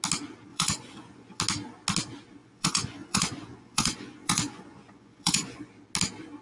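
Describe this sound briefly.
Computer mouse clicking: about eighteen short, sharp clicks at irregular intervals, often in quick pairs.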